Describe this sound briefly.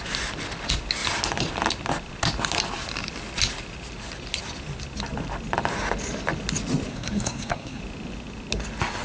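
Small plastic transforming toy car being handled, its hard plastic parts clicking and snapping as they are moved into place.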